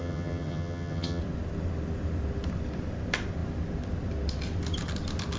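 Light plastic clicks and rattles as hands work the body shell of a WLtoys 124018 RC buggy, unfastening its body clips, with a quick run of clicks a little after four seconds in. A steady low hum lies underneath.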